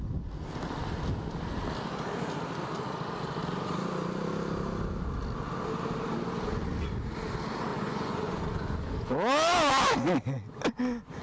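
Motorcycle running at highway speed with wind rushing over the helmet camera. About nine and a half seconds in, a few sharp engine revs rise and fall in pitch, the first one loudest, as the bikes slow down.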